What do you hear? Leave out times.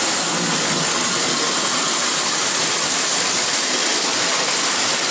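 Lionel O-gauge model trains running on three-rail track: the steady rolling rumble of metal wheels on the rails, mixed with the hum of the locomotive motors.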